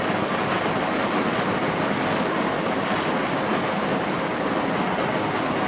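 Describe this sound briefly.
Sikorsky S-61 helicopter running steadily: its twin turboshaft engines and rotor make a loud, even rush with a strong high hiss, holding the same level and pitch throughout.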